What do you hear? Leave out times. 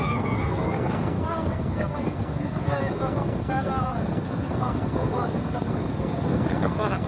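Wind buffeting the microphone on a moving motorcycle, a steady dense rush that runs throughout. A man's voice breaks through it in short snatches.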